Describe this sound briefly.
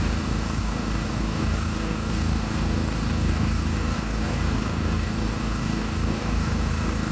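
High-reach demolition excavator's diesel engine running steadily under load.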